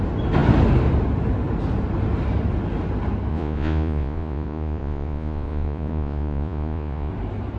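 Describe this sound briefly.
JR East E127 series electric train pulling into the platform, rumbling closer.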